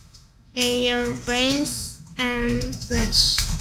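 Speech: a child's high-pitched voice saying three short phrases, over a steady low rumble of background noise.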